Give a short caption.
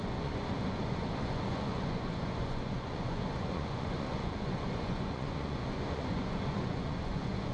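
BMW E46 330Ci's 3.0-litre straight-six running steadily at motorway speed, heard from inside the cabin: a constant engine drone under a loud, even rush of wind and tyre noise.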